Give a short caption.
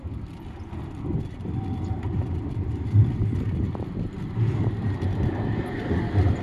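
Bicycle riding over brick paving, with tyre noise, rattle and wind on the microphone.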